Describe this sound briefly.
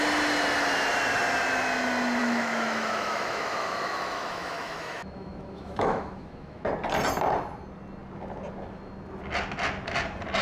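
Overhead pin router spun up to speed, running with a steady tone while its bearing-guided pattern bit trims a wooden jig to a template, throwing chips.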